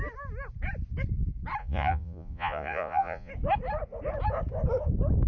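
Puppies whining and yipping: many short, high, wavering calls in quick succession, over a low rumble.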